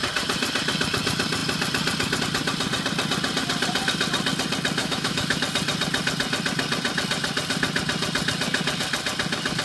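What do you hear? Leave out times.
Single-cylinder diesel engine of a two-wheel walking tractor running with a rapid, steady beat while it pulls a loaded trailer.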